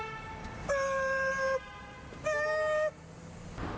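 Vehicle horn sounding a series of long toots at changing pitches: one held note, a higher one, then a higher, shorter one, followed by a run of short toots near the end.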